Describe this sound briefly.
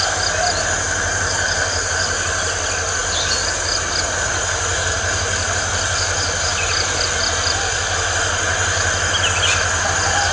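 A pair of CC 205 diesel-electric locomotives heading a long coal train, heard from a distance running slowly as they approach, with a steady low pulsing engine drone.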